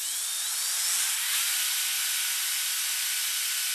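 Power drill spinning up with a rising whine, then running at a steady pitch as its bit cuts a hole through a thin clear plastic specimen container, with a constant hiss from the cutting.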